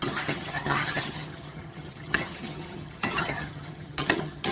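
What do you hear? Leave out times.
Metal spoon stirring penne through a thick cream sauce in a stainless steel pan, scraping and clinking irregularly against the pan, over the sauce's low sizzle as it simmers.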